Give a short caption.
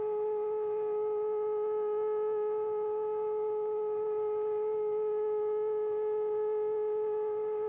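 A 20-inch prototype toroidal whistle (Ultrawhistle) blowing one loud, steady note of about 430 Hz with its overtones, held without a change in pitch or level.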